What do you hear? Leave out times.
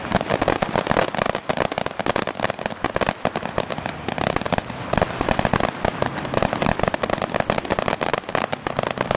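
High Yield fountain firework burning: a rushing hiss of spraying sparks over dense, rapid crackling all through.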